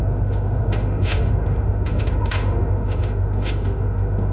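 Irregular short crackles and rustles of fingers peeling the dry, papery skin off garlic cloves, with one sharper crackle about halfway, over a steady low hum.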